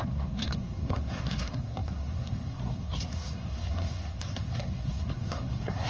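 A person chewing a sauced, breaded chicken nugget, with soft scattered crunches and mouth clicks.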